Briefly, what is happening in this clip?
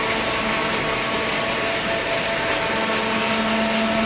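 Horizontal hydraulic cardboard baler running: a loud, steady machine hum and hiss with a few held tones, with no stops or impacts.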